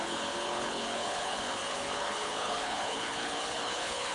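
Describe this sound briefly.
NASCAR Xfinity race car's V8 engine pulling hard on a chassis dyno.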